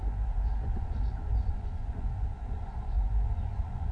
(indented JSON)
{
  "title": "Tauragnai, Lithuania, rain pipe",
  "date": "2020-06-13 16:20:00",
  "description": "Rain pipe on abandone building. contact microphones and geophone",
  "latitude": "55.44",
  "longitude": "25.81",
  "altitude": "188",
  "timezone": "Europe/Vilnius"
}